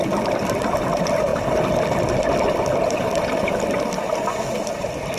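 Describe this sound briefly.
Underwater ambience picked up by a camera in a waterproof housing.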